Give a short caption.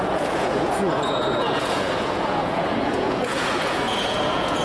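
Busy badminton-hall ambience: a steady hubbub of many overlapping voices, with several sharp knocks and thuds from play on the courts.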